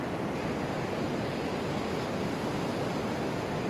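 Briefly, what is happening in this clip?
Fast-flowing, whitewater mountain river rushing steadily.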